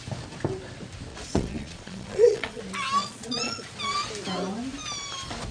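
Young children's voices chattering indistinctly, with several high-pitched, squeaky vocal calls in the second half.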